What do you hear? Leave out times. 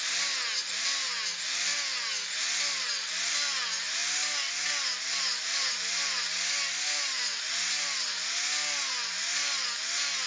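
Electric angle grinder fitted with a sanding disc, running under load as it sands a hardwood block. A steady whir with hissing abrasion.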